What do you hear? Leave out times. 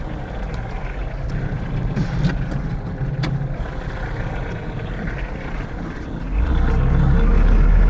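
Compact tractor's engine running under throttle while its front loader carries a log.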